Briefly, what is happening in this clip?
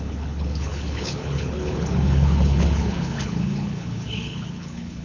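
Water splashing and dripping as hands work in a muddy, water-filled rock crevice.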